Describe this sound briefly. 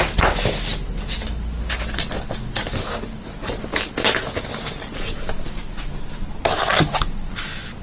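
Paper and card being handled: a record sleeve and printed inserts sliding, rustling and being set down on a table, with a few sharp taps and scrapes in between.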